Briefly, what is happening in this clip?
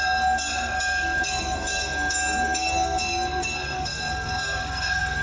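Small diesel switcher locomotive idling with a low steady engine rumble.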